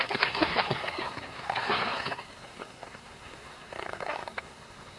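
Black retriever wading in shallow lake water, a run of sloshing splashes for the first couple of seconds. Then quieter lapping, with one short splash about four seconds in.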